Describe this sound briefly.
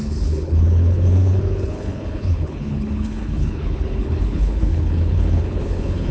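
Car cabin noise while driving on a wet road: a steady low engine and road rumble.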